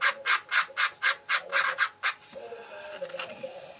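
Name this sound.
sanding stick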